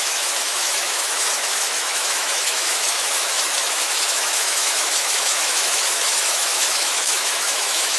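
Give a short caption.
Steady rain falling, a continuous even hiss of many drops that neither builds nor eases, with no thunder.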